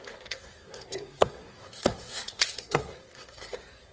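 About four sharp knocks and thumps in the middle seconds, with faint low voices in the first second.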